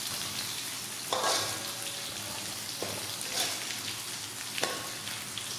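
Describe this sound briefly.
Sliced lemongrass and garlic sizzling steadily in hot oil in an aluminium wok.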